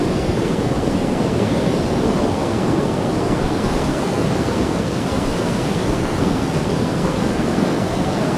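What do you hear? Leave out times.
Steady rushing noise of sea surf and wind, an even hiss with no distinct events.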